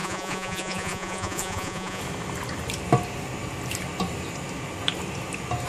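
Thin coconut milk being spooned and poured into simmering chicken red curry in a pan, then stirred with a spatula, a steady wet liquid sound with a few light knocks of the spoon against the pan, the loudest about three seconds in.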